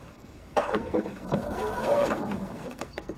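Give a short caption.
Electric sewing machine stitching a seam through pieced quilt fabric.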